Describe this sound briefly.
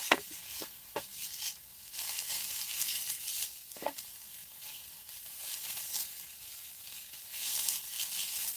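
Thin plastic grocery-bag strips rustling and crinkling in irregular bursts as hands handle them.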